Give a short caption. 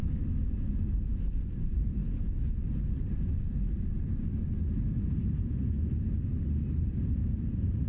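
Steady, loud low-pitched noise of an Airbus A319's jet engines and airflow heard from inside the passenger cabin, with no change in pitch.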